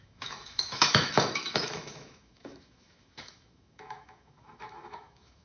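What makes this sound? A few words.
hand tools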